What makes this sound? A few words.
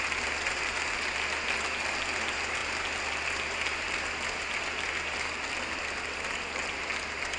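applause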